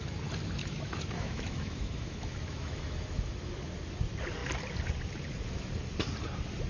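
Water sloshing and splashing around a person wading chest-deep in a river and reaching into the bank by hand, over a steady low rumble. A couple of sharper splashes come about four and a half and six seconds in.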